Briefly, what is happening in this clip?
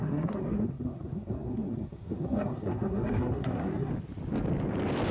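Wind buffeting the camera microphone on an exposed hilltop.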